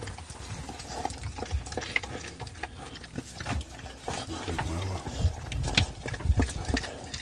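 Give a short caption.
Brittany mother dog licking and nuzzling her newborn puppy clean just after the birth: irregular wet licking and snuffling sounds.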